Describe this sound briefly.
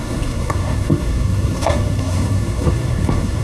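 Thin, glossy oracle cards handled through a deck.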